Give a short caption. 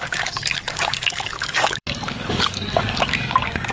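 Hands washing raw cow tongue and offal in a plastic basin of water: irregular splashing and sloshing with many small wet slaps.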